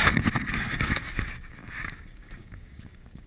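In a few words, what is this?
handling noise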